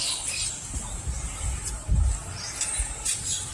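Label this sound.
lovebird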